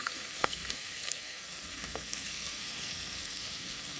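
Bone-in chicken pieces searing in hot canola oil in a heavy stainless steel pot: a steady sizzle. A few faint clicks in the first couple of seconds come as more pieces are laid in.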